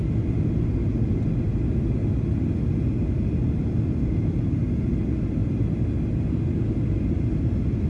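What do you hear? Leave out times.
Steady cabin noise of a Boeing 737-800 in flight, heard from a seat beside the wing and its CFM56-7B turbofan: a constant low rumble of engine and airflow with a faint high whine.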